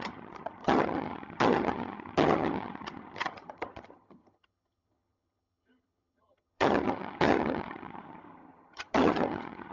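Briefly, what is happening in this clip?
Rifle fire from a firing line.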